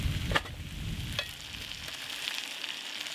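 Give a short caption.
Spicy chicken and cabbage (dakgalbi) sizzling steadily in a cast-iron skillet.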